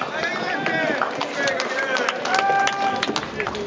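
Voices calling out in long, drawn-out tones, mixed with many sharp clicks.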